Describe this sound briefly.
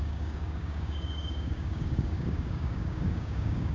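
EMD SD70ACe-T4 diesel-electric locomotive's 12-cylinder engine, a steady low rumble as it approaches slowly at the head of a freight train.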